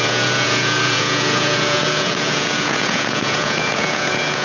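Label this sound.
machine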